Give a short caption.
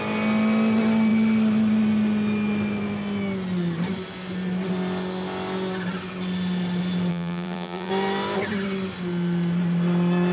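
Ferrari 488 GT Modificata's twin-turbo V8 race engine heard from inside the cockpit, its pitch climbing and falling as the car is driven hard through a run of corners. Several quick gear changes, up and down, cut the note sharply.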